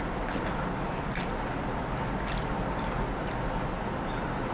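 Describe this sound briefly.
A person eating rice with the fingers and chewing, with a few short, sharp mouth clicks.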